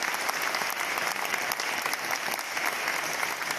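Audience applauding steadily, many hands clapping densely.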